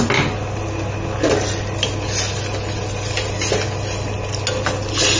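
Steel ladle stirring a pot of thin rasam, clinking and scraping against the stainless steel pot several times at irregular intervals.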